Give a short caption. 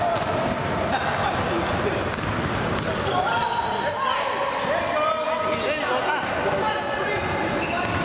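Basketball game sounds in a reverberant gym: a basketball bouncing on the hardwood court under a steady wash of players' indistinct voices.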